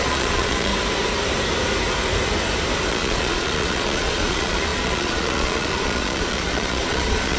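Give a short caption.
Handheld hair dryer running steadily on a rough dry of short hair: an even rush of air with a faint steady motor whine.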